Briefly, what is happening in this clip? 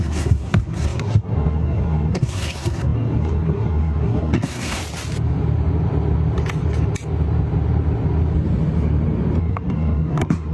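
Handling sounds of small products being unpacked and used by hand: scraping and sharp clicks, with a few short stretches of hissing, over a steady low hum.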